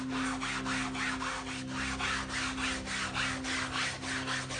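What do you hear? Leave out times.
Soft sponge scrubbing a soapy cloth mouse pad in quick, even back-and-forth strokes: a rhythmic rubbing of wet foam over fabric, over a low steady hum.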